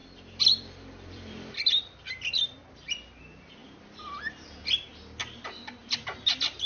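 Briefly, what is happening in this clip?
Male Javan myna singing vigorously: rapid runs of short, sharp whistled and chattering notes in bursts with brief pauses between them.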